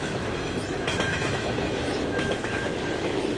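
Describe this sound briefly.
Double-stack container freight cars rolling past at speed, wheels clicking steadily over rail joints under a continuous rumble.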